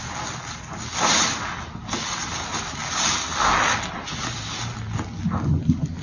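Wet squelching of a soapy sponge squeezed again and again in a sink full of dish-soap suds. Two louder fizzing hisses come as the foam is pressed out, and lower sloshing squelches near the end as hands work down into the suds.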